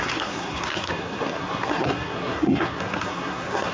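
Footsteps on dry grass and dirt, about one a second, over a faint steady outdoor hiss.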